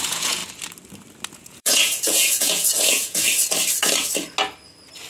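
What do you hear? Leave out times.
Wooden spatula stirring dry rice being roasted brown in a metal pot, the grains rustling and the spatula scraping the pot in several bouts of stirring.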